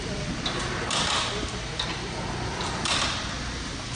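Still Wagner EGV 12 electric pallet stacker being driven by its tiller: a faint low hum with a few sharp mechanical clicks, a quick pair about a second in and another about three seconds in.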